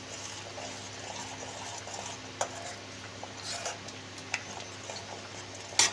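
Metal spoon stirring and scraping garlic chutney paste as it fries in oil in a steel kadai, over a steady frying sizzle, with a few sharp clinks of spoon on pan, the loudest near the end just before the sound cuts off.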